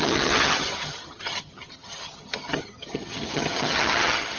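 Dry fallen leaves rustling and crunching in several bursts as a child moves about in a leaf pile.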